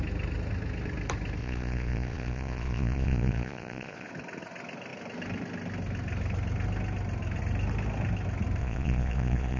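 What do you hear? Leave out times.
Engine of a homemade log splitter running steadily at idle.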